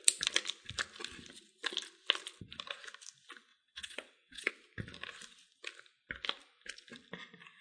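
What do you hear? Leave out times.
Silicone spatula stirring thick mascarpone cream in a glass bowl: sticky, crackly squelches and quick clicks as it scrapes and taps the glass. It comes in bursts with a couple of short pauses.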